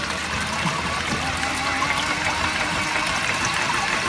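Water trickling steadily down the riffled mat of a homemade gold shaker table, with a steady low hum underneath.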